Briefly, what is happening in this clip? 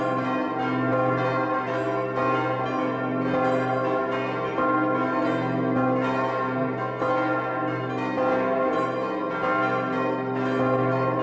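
Several church bells of the Visp campanile swinging and ringing together in a full peal: many overlapping strokes follow one another unevenly, over the sustained hum of the deepest bell.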